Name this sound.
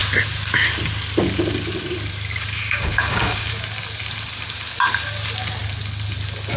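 frying pan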